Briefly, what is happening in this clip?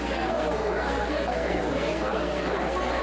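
Many people talking at once in pairs and small groups: a steady babble of overlapping conversations, with no single voice standing out, over a constant low hum.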